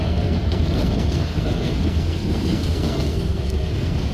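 New York City Subway 7 train running along the track, heard from on board: a steady low rumble of the car with wheel and rail noise.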